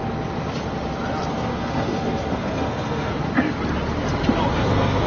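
Steady outdoor street noise: a low rumble of traffic with indistinct voices in the background.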